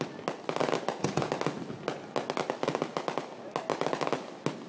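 Aerial fireworks display close by: a rapid, dense run of sharp bangs and crackling pops from bursting shells, several reports a second without a break.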